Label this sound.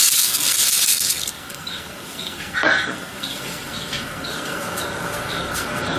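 pouring flakes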